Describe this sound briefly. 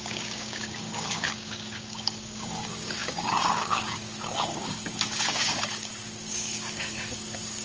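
Puppies splashing in a plastic kiddie pool, water sloshing.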